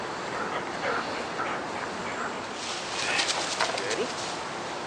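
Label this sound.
leaves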